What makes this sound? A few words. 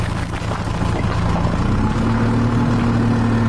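tractor engine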